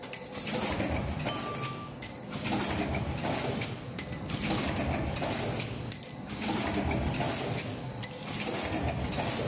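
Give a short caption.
Automated production line machinery running.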